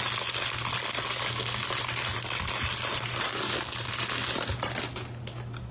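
Clear plastic wrap crinkling and tearing as it is peeled off a stack of baseball cards, dying down to a few light crackles near the end.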